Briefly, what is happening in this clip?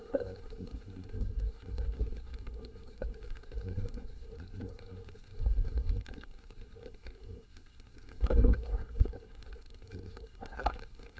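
Muffled underwater water noise on a spearfisher's diving camera, with a few sharp knocks.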